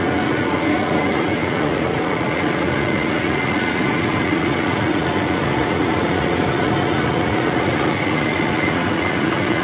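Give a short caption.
Rice seed sorting machine running steadily: a constant mechanical hum and rattle that does not change.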